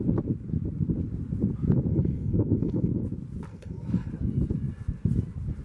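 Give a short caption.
Boxing gloves landing and shuffling footwork on dry grass during sparring, heard as scattered sharp knocks and slaps at irregular intervals over a steady low rumble.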